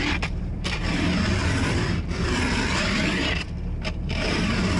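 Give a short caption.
Car engine running with a low rumble.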